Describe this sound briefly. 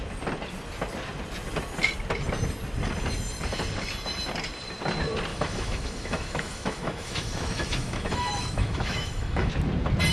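Passenger train coaches rolling along the track with a low rumble and scattered wheel clicks.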